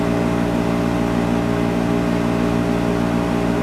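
Steady electrical mains hum from a model railroad power pack (transformer) that is switched on, an unchanging buzz of several even tones over a faint hiss.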